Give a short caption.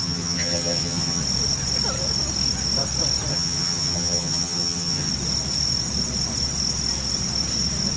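Steady high trilling of insects in the grass, likely crickets, unbroken throughout, over a low steady rumble of sea breeze and distant surf.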